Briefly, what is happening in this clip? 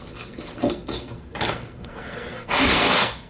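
Toothbrush and tissue scrubbing on a circuit board, soft scattered brushing and rubbing sounds.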